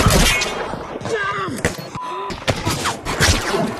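Gunfire from a film's battle soundtrack: a rapid volley of rifle shots at the start and more shots a little after halfway, mixed with shouted dialogue.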